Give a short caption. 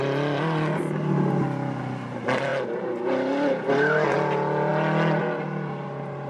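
A sports car's engine revving up and down repeatedly as the car is thrown through a cone course, with its tyres squealing as it slides.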